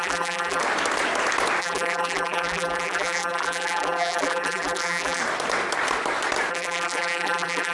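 Crowd of guests applauding, dense steady clapping throughout, with a brief voice calling out about three and a half seconds in.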